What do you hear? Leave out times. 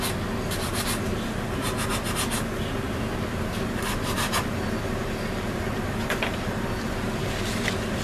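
Hand sanding a resin scale-model engine nacelle with a small sanding stick: quick back-and-forth scraping strokes in spells, with short pauses. A few light clicks of the part or tool are heard.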